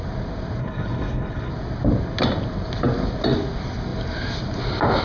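Light knocks and clicks of wood and metal as a guitar neck in its wooden holder is handled on a small arbor press: a faint click near the start, then four knocks about half a second apart in the second half, and a sharper one shortly before the end.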